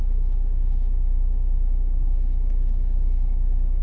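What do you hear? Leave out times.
Temsa Safir Plus coach under way, heard from inside the passenger cabin.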